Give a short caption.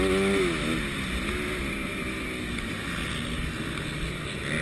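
Motocross bike engine revving up and falling back again and again through the gears under race load, heard from a helmet-mounted camera with heavy wind hiss and a few knocks from bumps in the track.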